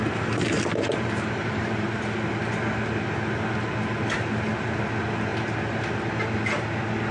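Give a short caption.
Crimping pliers and a yellow insulated ring terminal handled on a workbench.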